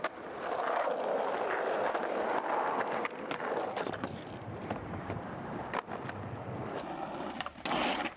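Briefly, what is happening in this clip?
Skateboard wheels rolling on rough tarmac, a steady grinding roll, broken by several sharp clacks of the board popping and landing tricks.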